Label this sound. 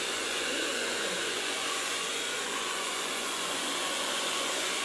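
hair dryer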